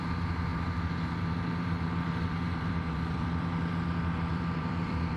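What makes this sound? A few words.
tractor engine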